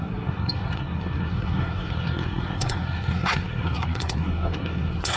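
A small vehicle engine running steadily with a low hum. A few sharp clicks are heard partway through, and a louder, ringing burst comes near the end.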